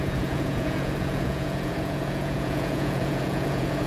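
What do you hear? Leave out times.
Crane engine running steadily, with a low, even hum throughout.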